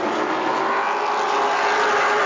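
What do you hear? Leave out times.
A pack of late model stock cars' V8 engines running at racing speed, a steady engine note over tyre and wind noise.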